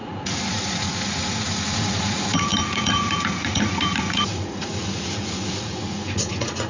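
Enoki mushrooms and green onion sizzling in a frying pan. About two and a half seconds in, a spoon beats eggs in a glass bowl for nearly two seconds, with quick clinks that ring against the glass. A few more clinks come near the end.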